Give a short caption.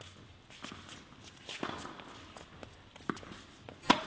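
Tennis rally in an indoor tennis hall.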